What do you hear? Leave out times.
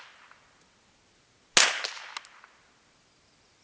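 Four shots from a CZ 511 semi-automatic .22 Long Rifle firing Winchester T22 target rounds, each a sharp crack with a short trailing echo. The shots come unevenly spaced.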